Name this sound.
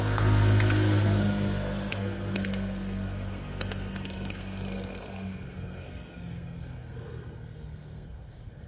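vehicle engine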